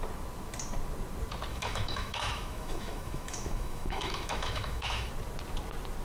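Computer keyboard typing: scattered single keystrokes and short runs of them, with pauses between.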